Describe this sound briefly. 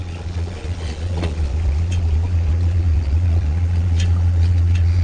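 Game-drive vehicle's engine running as the vehicle drives slowly along a dirt track.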